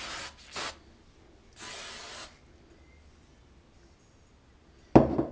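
Aerosol can of oil sheen spray hissing in three short bursts: about half a second, a brief puff, then about three-quarters of a second. A sudden loud thump follows near the end.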